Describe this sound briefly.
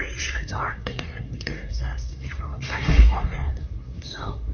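A woman whispering to the camera in short, broken phrases.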